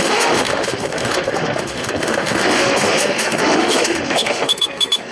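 A car ploughing off a snowy road into the verge: a loud rushing and crackling as snow, slush and brush pelt and scrape over the body and windshield, with a run of sharp ticks near the end.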